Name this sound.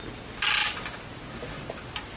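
ratchet wrench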